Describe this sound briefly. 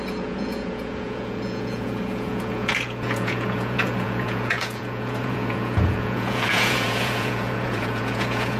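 Rice frying and sizzling in a small square pan, stirred with chopsticks and a wooden spatula that tap against the pan several times.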